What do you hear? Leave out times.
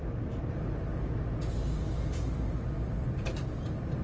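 Diesel locomotive engine running steadily with a low rumble.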